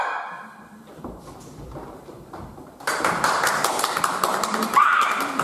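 A child's high-pitched voice holds a long call for about a second. After a quieter stretch, a sudden loud hiss full of rapid clicks starts about two-thirds of the way in, with a short rising cry near the end.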